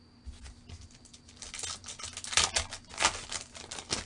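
Silver foil pack of 2011 Panini Threads football cards crinkling and tearing open in someone's hands, an irregular run of sharp crackles that grows louder in the second half.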